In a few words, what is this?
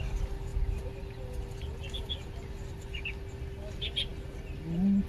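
bird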